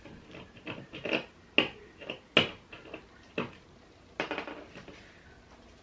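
Fingers tapping and picking at the tabletop while working with tape: a run of sharp knocks and taps, loudest about two and a half seconds in, then a short crackling sound near the end.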